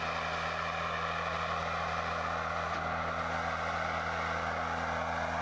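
Dura Patcher spray-injection patching machine running, a steady engine hum with an even rushing of its blower air through the hose.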